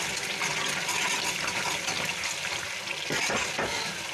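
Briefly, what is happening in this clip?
Spiced tomato masala frying in a pan with a steady sizzle.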